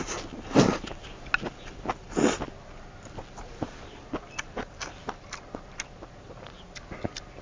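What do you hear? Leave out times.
A person eating stir-fried rice noodles.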